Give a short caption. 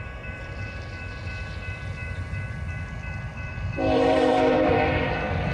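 Railroad crossing bells ring steadily while an approaching BNSF diesel freight train's rumble builds.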